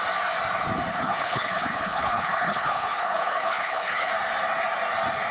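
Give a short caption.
LNER A4 Pacific steam locomotive 'Sir Nigel Gresley' standing in steam, giving a steady hiss, with wind buffeting the microphone in uneven low rumbles.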